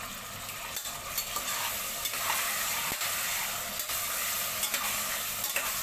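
Chicken, onion, tomato and spices frying and sizzling in hot oil in a stainless steel pressure cooker while being stirred with a slotted steel spatula, which scrapes and clicks against the pot. The sizzle gets a little louder about a second in as the masala is turned over: the bhuna stage of frying the masala.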